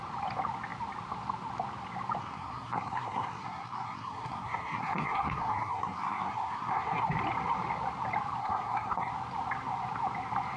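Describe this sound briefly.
River water gurgling and lapping against a plastic kayak hull, a steady patter of small irregular splashes.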